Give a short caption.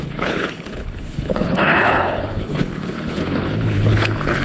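Irregular clunks, knocks and scraping as a fallen Bajaj Boxer 150X motorcycle is handled and heaved back upright on gravel.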